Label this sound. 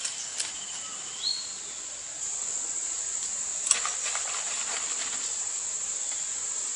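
insects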